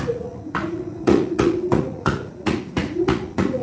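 Stainless steel pan lid rattling against the rim of the pan, tapping about three times a second in an uneven rhythm with a short metallic ring after each tap, as steam from the boiling paksiw lifts it.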